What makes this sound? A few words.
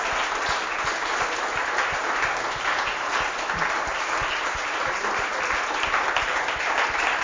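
applause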